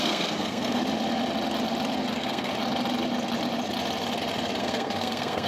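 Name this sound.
race car engine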